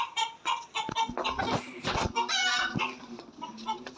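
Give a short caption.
White desi rooster clucking repeatedly in short calls while held in the hands.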